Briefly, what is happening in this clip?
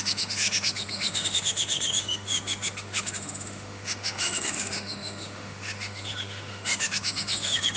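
Black-backed fairy-wren singing.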